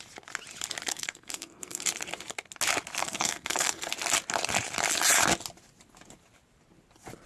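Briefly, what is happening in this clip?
Trading card pack wrapper crinkling and tearing as it is ripped open by hand.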